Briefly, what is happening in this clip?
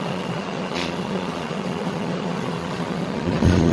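Nagoya Municipal Subway 6000 series train running, heard from inside the car: a steady rumble and hiss.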